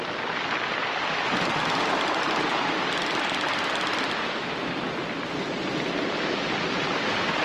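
Sea swell washing along the shore, a steady rush of water that rises and eases slowly.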